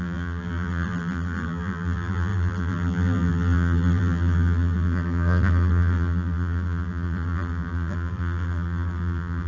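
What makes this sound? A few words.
fire engine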